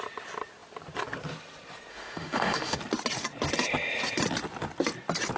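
Metal spoon scraping and clinking against a stainless steel bowl while stirring a thick, wet stew. A few light clicks at first, then denser and louder scraping and knocking from about two and a half seconds in, with some brief metallic ringing.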